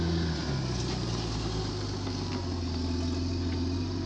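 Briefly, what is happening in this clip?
Komatsu D61 crawler dozer's diesel engine running hard as the blade pushes soil and rocks.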